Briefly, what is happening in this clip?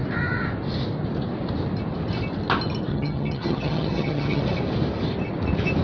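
A cow being hand-milked into a metal pail, the milk streams hissing steadily into the pail.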